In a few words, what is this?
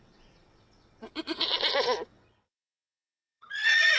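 goat and horse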